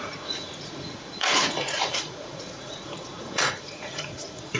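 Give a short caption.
Raw beef chunks being handled and pressed by hand into an earthenware güveç pot: a few soft wet squishes and light clicks.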